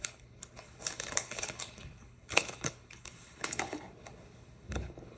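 Foil Pokémon booster-pack wrapper crinkling as it is opened, then trading cards being pulled out and handled: a scattered run of sharp crackles and clicks, the sharpest about two and a half seconds in.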